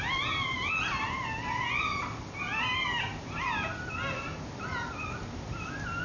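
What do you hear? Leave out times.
A litter of newborn beagle puppies, about half an hour old, squeaking and crying while rooting and nursing at their mother: many overlapping short, high cries that rise and fall in pitch, one after another without a break, over a steady low hum.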